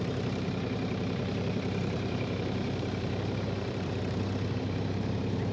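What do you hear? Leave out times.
Heavy engine running steadily at a constant speed with a deep, even hum.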